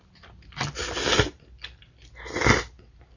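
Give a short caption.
A person slurping instant ramen noodles, with quiet chewing between.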